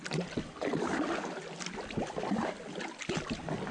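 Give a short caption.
Small boat being paddled on a river: paddles dipping and pulling.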